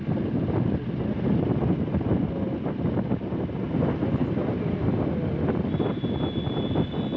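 Motorcycle engine running at cruising speed with wind rushing over the handlebar-mounted microphone. In the last few seconds a thin, steady high-pitched tone comes in twice.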